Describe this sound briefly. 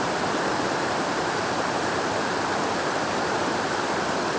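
River rapids rushing over boulders: a loud, steady rush of white water.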